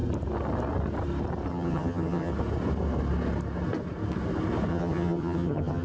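Motor boat's engine running steadily while under way, with wind on the microphone.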